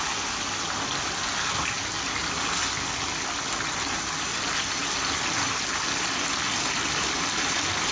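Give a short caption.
Chicken pieces in tomato masala simmering in a nonstick frying pan: a steady soft bubbling and sizzling, with a few light scrapes and taps of a silicone spatula as the pan is stirred.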